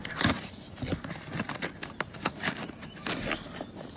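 A cardboard medicine carton handled and opened close to a phone microphone: one sharp tap about half a second in, then a run of clicks, scrapes and rustles of the cardboard and its contents.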